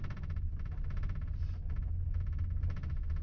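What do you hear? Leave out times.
Steady low rumble inside a moving Strawberry gondola cabin as it rides the cable up the slope.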